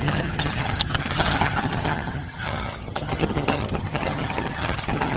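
Commencal Meta Power 29 electric mountain bike descending rough, stony singletrack: tyres rolling over dirt and rocks, with frequent rattles and knocks from the bike and a steady wind rumble on the microphone.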